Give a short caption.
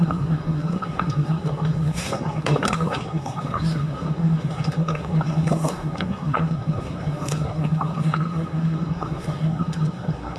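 Thick black bean sauce bubbling in a large stainless steel pot, with scattered pops and the clink of a metal ladle against the pot, over a steady low hum.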